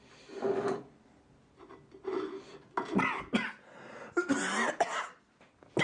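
A man coughing and clearing his throat in a string of short fits, loudest about five seconds in, from the pepper spray irritating his nose and throat.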